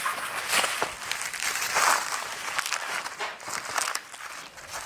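Plastic bubble wrap crinkling and rustling as a cardboard box wrapped in it is tilted and turned by hand, with light scrapes and small knocks of the box.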